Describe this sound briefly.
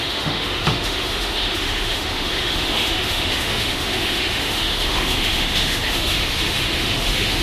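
Steady street ambience.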